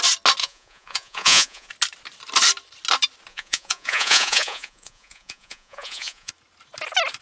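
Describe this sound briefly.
Metal clinking and clattering as a power wheelchair's seat is unbolted, with a few short runs of a cordless drill-driver.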